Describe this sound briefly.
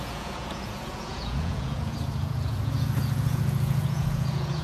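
Husqvarna Automower robotic lawn mower cutting grass.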